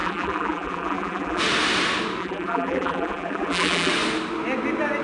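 Compressed-air jets of a bottle rinsing machine blowing in short hissing blasts, one about every two seconds and each about half a second long, over the steady hum of the bottling-line machinery.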